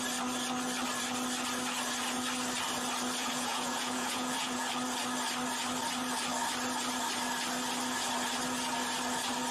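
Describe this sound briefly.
Hydraulic stump auger running with a steady whining hum.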